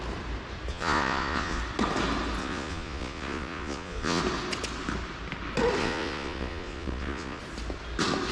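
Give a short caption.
Tennis rally on an indoor hard court.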